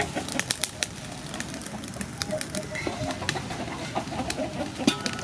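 Domestic chickens clucking, with a few short calls near the middle and near the end, over many short sharp clicks throughout.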